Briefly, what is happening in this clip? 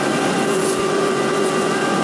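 Router spindle on a CNC flatbed cutting table running with a steady high whine while its bit mills a clear plastic sheet, a rough cutting noise over it. The cutting noise briefly drops away several times as the head moves between cuts.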